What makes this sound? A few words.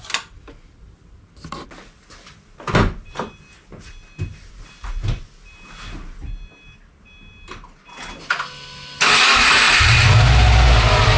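car engine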